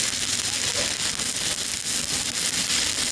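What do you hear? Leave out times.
Stick (shielded metal arc) welding: the arc of a coated electrode crackling steadily as it burns along the weld joint.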